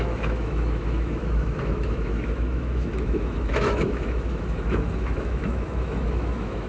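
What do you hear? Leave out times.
Diesel engines of Caterpillar hydraulic excavators running steadily under load while digging rocky soil. A few sharp knocks come from the buckets against rock.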